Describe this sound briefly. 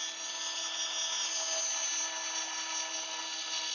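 Radio-controlled model helicopter spooling up.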